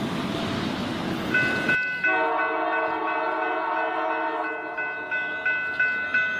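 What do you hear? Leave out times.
A train passing close by at a grade crossing.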